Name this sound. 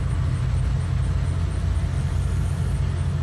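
truck engine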